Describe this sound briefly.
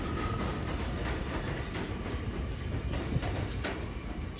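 Subway train pulling out of an elevated station: a steady rumble with wheels clattering over the rail joints.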